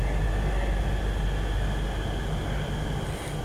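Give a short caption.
Bangkok MRT metro train running on an elevated track, heard from inside the carriage.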